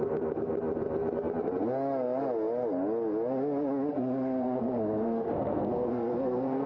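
Off-road dirt bike engine ticking over steadily, then from about one and a half seconds in revving and pulling away, its pitch climbing and dropping several times in quick succession before settling into steadier running as the bike moves off down the trail.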